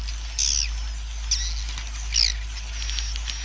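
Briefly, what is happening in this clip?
A colony of swiftlets twittering.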